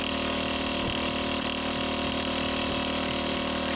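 Fishing boat's engine running steadily at full throttle, an even hum that holds one pitch throughout.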